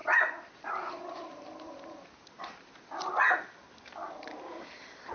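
Teacup Yorkshire terrier puppy barking sharply twice, about half a second and three seconds in, with long low growls between, alarmed by a balloon.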